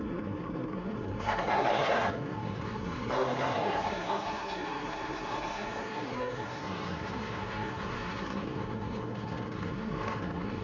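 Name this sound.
freight train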